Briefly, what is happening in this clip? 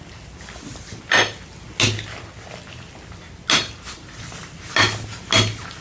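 A spatula knocking against a glass mixing bowl as a thick creamy salad is stirred: about eight sharp clinks at uneven intervals.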